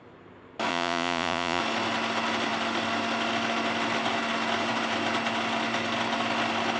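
Electric countertop blender with a glass jar switching on about half a second in and running steadily with a constant motor hum, mixing milk and sugar.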